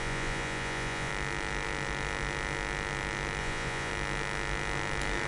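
Steady electrical mains hum with a faint high whine over it, unchanging throughout: background hum picked up by the recording setup.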